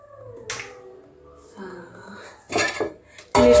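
A few faint clicks and a short clatter of household handling noise, then a woman starts speaking near the end.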